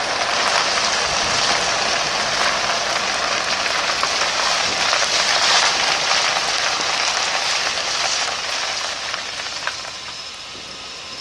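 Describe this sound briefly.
Wind rushing over a camera microphone mounted outside on the front of a 1992 Chevy Suburban, with tyre and road noise from the moving vehicle.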